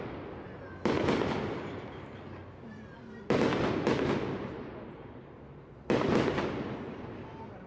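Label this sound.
fireworks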